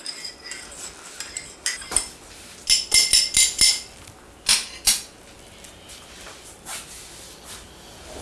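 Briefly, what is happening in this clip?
Kitchenware being handled: scattered clinks and knocks of a metal kettle on a gas stove and dishes being set down.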